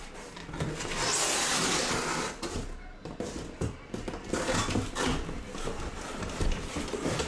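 Cardboard scraping and rustling as inner cases are pulled out of a cardboard master case. A long loud scrape comes about half a second in, followed by several knocks and scuffs of box against box.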